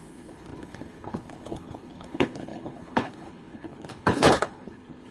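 Scattered metal clicks and knocks of a socket tool working the bolt out of a Honda GCV160 carburetor's float bowl. The loudest is a short cluster of knocks about four seconds in.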